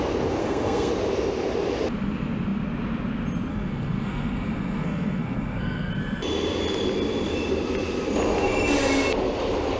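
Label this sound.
subway train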